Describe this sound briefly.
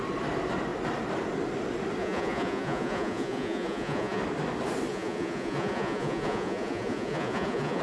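R62A subway train pulling out of the station.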